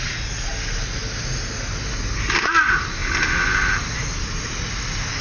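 Power ratchet whirring in two short bursts about three seconds in, spinning out the transmission oil pan bolts, with a click just before, over steady workshop noise.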